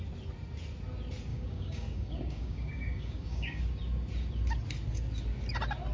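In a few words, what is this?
chicken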